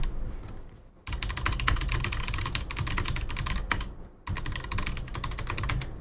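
Typing on a computer keyboard: quick runs of key clicks in three stretches, with short pauses between.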